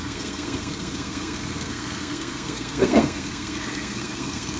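Shredded cabbage tipped into a non-stick frying pan of hot oil, giving a soft, faint sizzle over a steady low hum. A brief, slightly louder sound comes about three seconds in.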